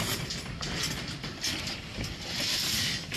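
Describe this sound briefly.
Steel rebar clattering and scraping as bars are handled and laid on a beam cage, with irregular sharp clanks over a rough low rumble.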